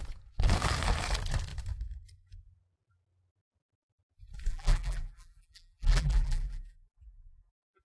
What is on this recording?
Receipt Crinkle
Recorded for The Super Legit Podcast, this is the sound of receipt paper being uncrinkled from a balled-up state, crumpled back up again, and moved back and forth between these states with some breaks to generally smooth out and rustle the paper as though interacting with it.